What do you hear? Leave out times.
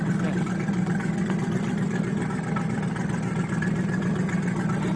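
An engine idling steadily.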